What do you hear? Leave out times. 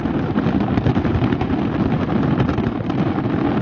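Fireworks display: a dense, continuous barrage of aerial shell bursts, many sharp bangs overlapping with crackling and a steady deep rumble.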